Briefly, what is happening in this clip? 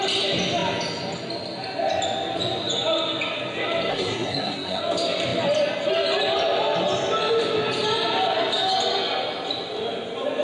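A basketball bouncing on a hardwood gym floor as it is dribbled, under a steady din of crowd and player voices and shouts echoing through a large gym.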